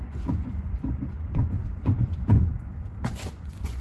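A run of short clunks and knocks, about one every half second, the strongest about two and a half seconds in, from the brake pedal being pressed a few times to set the Mitsubishi Mirage's freshly fitted rear drum brake shoes against the drum.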